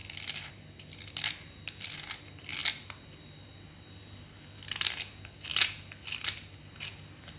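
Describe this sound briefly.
A metal blade scraping the soft outer layer off a wet piece of white clay in short, irregular strokes, about ten scrapes, a few sharper than the rest.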